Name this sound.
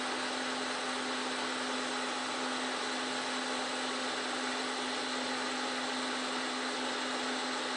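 milling machine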